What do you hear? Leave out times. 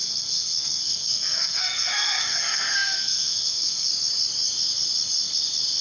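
Red junglefowl roosters crowing.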